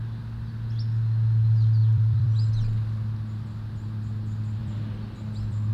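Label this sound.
bird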